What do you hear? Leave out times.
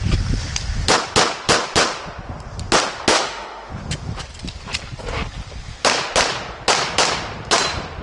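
Handgun shots fired in rapid strings with short pauses between them, as a competitor engages targets on a practical shooting course.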